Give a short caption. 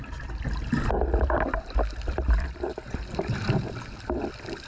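Underwater scuba-dive sound.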